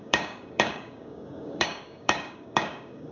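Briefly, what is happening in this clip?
Hand hammer striking a red-hot steel bar on an anvil, drawing it out: about fifteen sharp blows in quick runs of three to five, each with a short ring. A steady hum cuts off abruptly just before the first blow and fades back in after the last.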